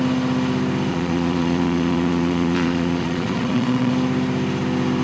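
Forklift engine idling steadily, a constant even hum.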